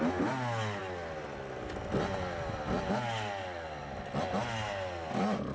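Two-stroke dirt bike engine being revved in a string of throttle blips, each one rising sharply and then dropping back toward idle.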